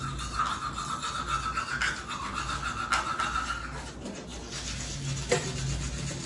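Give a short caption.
Teeth being brushed with a manual toothbrush: steady scrubbing strokes.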